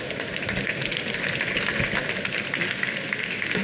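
Light, scattered applause from a small audience: individual hand claps, fairly faint.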